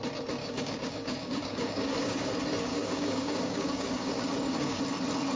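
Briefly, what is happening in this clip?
Baileigh TN-300 hole saw tube notcher: its half-horsepower motor and gearbox run with a steady hum.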